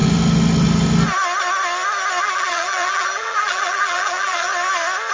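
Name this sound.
table saw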